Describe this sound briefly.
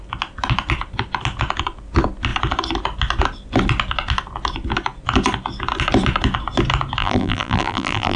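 Typing on a CM64 60% hot-swap mechanical keyboard fitted with Gateron Yellow linear switches and PBT cherry-profile keycaps: a fast, uneven stream of key clacks with a couple of brief pauses.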